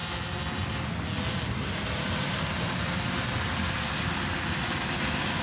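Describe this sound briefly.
Steady buzzing hum of a DJI Phantom 4 quadcopter's propellers in flight, with a low rumble underneath.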